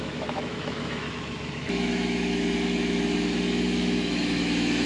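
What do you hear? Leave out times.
Engine of the compact earthmoving machine running steadily while picking up brush piles.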